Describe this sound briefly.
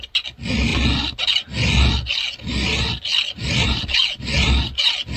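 Thin eighth-inch round file rasping through a saw chain's steel cutter by hand.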